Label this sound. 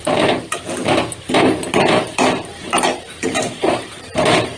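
spatula and pan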